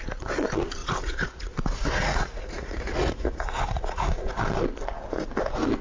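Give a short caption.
Powdery ice being bitten and chewed close to a clip-on microphone: a continuous run of soft, rapid crunches.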